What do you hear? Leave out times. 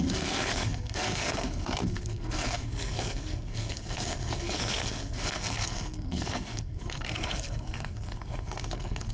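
Plastic shrink-wrap being torn and crinkled off a cardboard box in a run of irregular crackles.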